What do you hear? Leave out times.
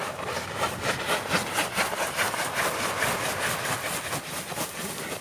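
Black foam sleeping mat being rolled up by hand.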